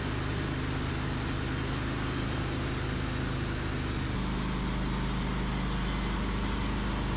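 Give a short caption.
Wood-Mizer LT15 Wide portable bandsaw mill running steadily, its engine under load as the band blade cuts lengthwise through an ash log.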